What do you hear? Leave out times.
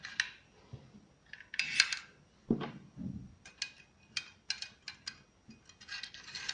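Handling noise as a cardboard box of staples is opened and a strip of U-staples is loaded into the magazine of a manual staple gun: light paper rustling and small metal clicks and rattles in scattered clusters, with short pauses between them.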